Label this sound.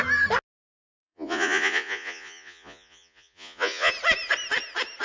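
laughter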